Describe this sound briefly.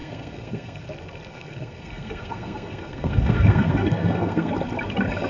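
Scuba diver breathing through a regulator underwater.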